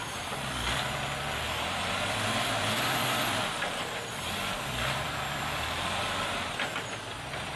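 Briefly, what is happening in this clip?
Diesel engine of a loaded logging truck revving up and falling back over and over as the truck works its drive wheels through deep mud, with occasional knocks.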